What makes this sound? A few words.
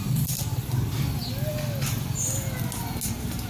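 animal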